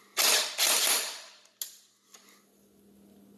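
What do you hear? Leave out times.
CYMA P90 airsoft electric gun (AEG) on a 9.6 V NiMH battery firing.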